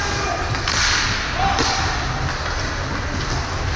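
Game-side ambience: a steady low rumble, with a sharp knock about half a second in and a brief voice-like call shortly after.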